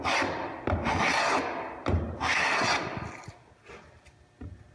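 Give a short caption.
Stanley No. 78 rabbet plane cutting a rabbet along a board's edge.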